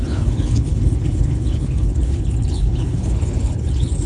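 Outdoor ambience: a low rumble of wind on the microphone, with faint birds chirping and a high, fine insect trill that starts about three seconds in.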